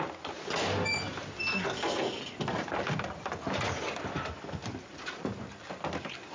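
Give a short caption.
Clothes rustling as two people move close together.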